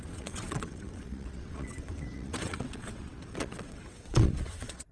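Rustling and clicking of a takeout bag and food containers being handled, with a heavy thump about four seconds in; the noise cuts off suddenly soon after.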